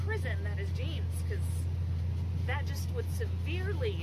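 Tractor engine running under load with a steady low drone, heard from inside the cab while it pulls an anhydrous ammonia applicator.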